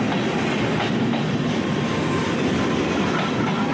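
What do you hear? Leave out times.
Netherlands Railways passenger train rolling past along the platform: a steady rumble of wheels on rail, with irregular clicks as the wheels cross rail joints.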